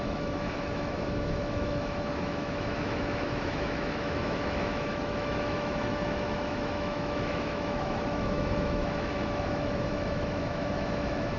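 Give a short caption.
Radio-controlled plane's motor and propeller running at steady throttle, heard from the onboard camera as a constant whine over a heavy rush of wind noise.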